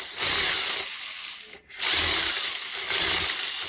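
Handheld electric drill with an 8 mm bit boring at an angle into the top of a small combination safe, aimed toward the combination wheel. It runs in two long spells, dipping briefly a little before two seconds in, then running again.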